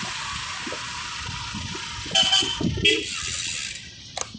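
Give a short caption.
Wind rushing over a handlebar-mounted phone's microphone while cycling in street traffic.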